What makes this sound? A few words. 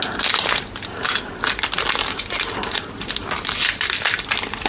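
card pack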